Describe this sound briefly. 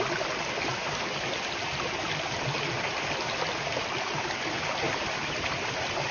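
Running water flowing steadily: an even, unbroken rush with no separate splashes.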